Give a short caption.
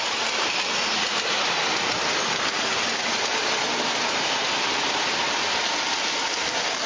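Lionel three-rail model trains running on the layout: a steady rushing noise of metal wheels on track and electric motors, with a faint steady whine, unbroken throughout.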